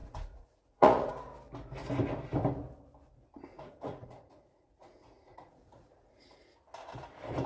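Furniture boards being handled against a shelving frame: a knock at the start, a louder knock about a second in that rings on for a moment, then smaller knocks and scraping, with another bout of knocking near the end.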